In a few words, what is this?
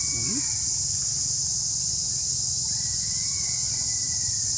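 insects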